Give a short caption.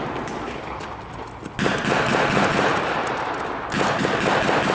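Battle-reenactment gunfire with blank rounds: scattered rifle shots and machine-gun bursts, coming irregularly throughout.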